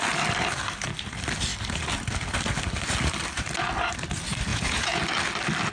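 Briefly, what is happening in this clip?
Black tissue paper crinkling and rustling in stops and starts as it is unwrapped from a gift box by hand, with a few sharper clicks.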